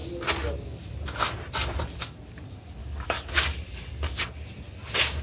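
Hands crumbling and mixing wet red sand cubes in a plastic basin: irregular crunchy scraping and crumbling, about one or two strokes a second, over a steady low hum.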